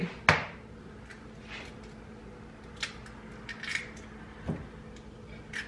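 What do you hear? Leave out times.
An egg cracked against a blender jar.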